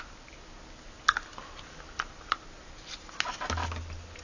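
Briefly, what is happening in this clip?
Light, scattered clicks and taps of a spoon scooping seasoning sauce out of a small packet onto a bowl of rice.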